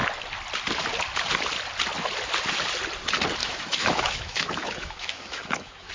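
Boots splashing through a shallow, stony stream, one step after another.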